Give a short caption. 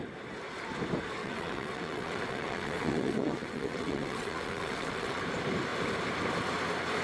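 Kubota DC105X rice combine harvester running steadily while cutting and threshing.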